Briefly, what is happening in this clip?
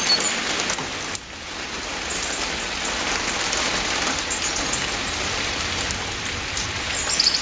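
Steady rain falling, an even hiss.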